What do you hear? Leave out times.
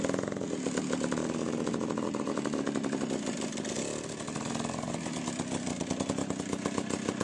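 8-horsepower West Bend Power Bee two-stroke engine of a two-wheel-drive Trail-Breaker minibike running under load as it is ridden, through a straight exhaust with a spark-arrestor muffler. Its pitch rises and falls several times with the throttle.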